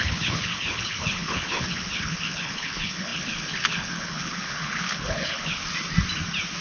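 Outdoor insect chorus: a steady high, continuous trill of crickets or cicadas, with many short chirps repeating over it and a couple of faint knocks.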